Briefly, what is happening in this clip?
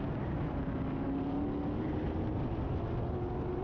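Late model stock cars racing on a short oval, their V8 engines running hard. Their pitch keeps rising and falling as the cars accelerate down the straights and lift for the turns.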